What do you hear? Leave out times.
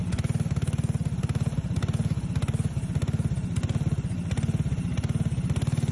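Engine running steadily with a rapid, even pulse.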